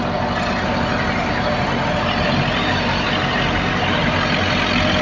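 Massey Ferguson 385 tractor's diesel engine running steadily under load as it drags a laser land-leveller blade through loose soil.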